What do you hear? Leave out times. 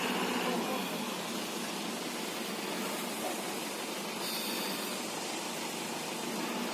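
An engine running steadily at an even pitch, with its tone changing abruptly a few times.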